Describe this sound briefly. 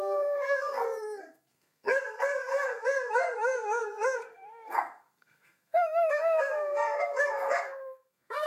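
A dog howling in long, drawn-out calls that waver and slide down in pitch, broken by a few short pauses.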